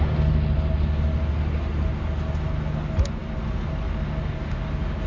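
A steady low engine hum at a constant speed, with a faint high whine over it, and one sharp click about three seconds in.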